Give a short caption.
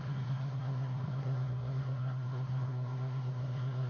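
BMW K1200LT's inline-four engine idling steadily.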